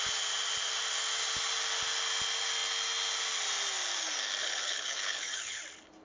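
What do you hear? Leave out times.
A Michelin MOP300 300-watt orbital car polisher with a 3-inch pad running free in the air.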